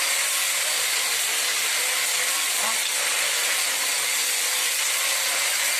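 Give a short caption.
Handheld angle grinders with cutting discs running through thin bamboo strips: a steady, unbroken hissing grind with a faint motor whine underneath.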